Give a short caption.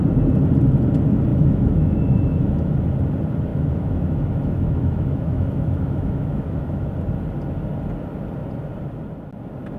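A car driving on a highway: a steady rumble of road and engine noise.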